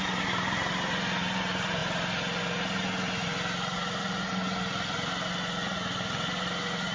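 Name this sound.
engine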